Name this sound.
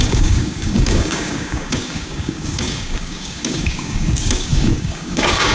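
footsteps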